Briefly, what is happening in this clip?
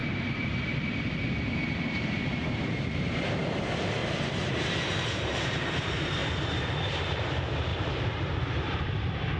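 Boeing 747-400's four turbofan engines at takeoff thrust as the jumbo jet rolls, lifts off and climbs away: a loud, deep jet rumble.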